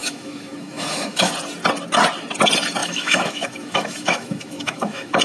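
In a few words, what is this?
spoon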